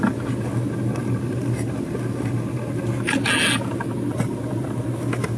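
Camera handling noise: one sharp click followed by a short rustle about three seconds in, over a faint steady low hum.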